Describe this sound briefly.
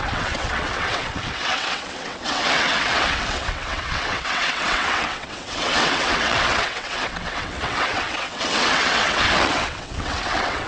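Skis hissing and scraping over groomed snow during a run downhill, with wind rushing over the microphone.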